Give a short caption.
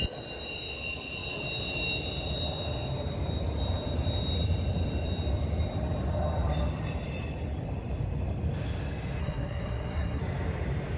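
Double-stack intermodal freight cars rolling past, with a steady low rumble of steel wheels on rail.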